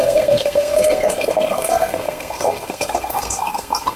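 Hot water poured in a thin stream from a kettle into a glass French press over coffee grounds, faint, its pitch rising slowly as the press fills.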